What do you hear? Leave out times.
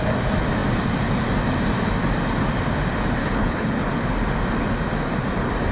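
Empty ballast hopper cars rolling along the track and moving away, a steady wheel-on-rail rumble and hiss that slowly fades.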